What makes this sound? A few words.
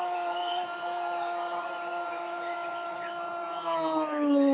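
commentator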